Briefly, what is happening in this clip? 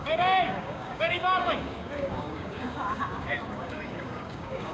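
Outdoor football ground.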